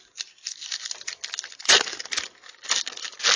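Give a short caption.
Foil wrapper of a Panini Prizm trading-card pack being torn open and crinkled by hand.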